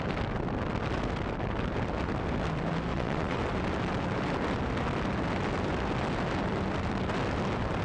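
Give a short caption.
Heavy wind rush buffeting the on-board camera of an RC model plane in flight, with the plane's motor and propeller droning underneath.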